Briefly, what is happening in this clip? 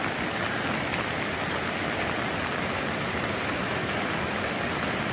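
Steady rush of a swollen, muddy river in flood, mixed with falling rain.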